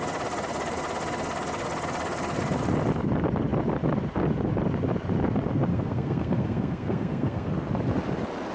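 Steady engine drone with a faint high whine, then, about two and a half seconds in, the rapid chopping of a hovering Navy Seahawk helicopter's rotor mixed with wind buffeting, easing off near the end.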